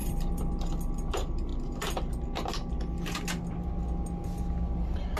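A steady low hum with a handful of short, sharp clicks and taps scattered through it.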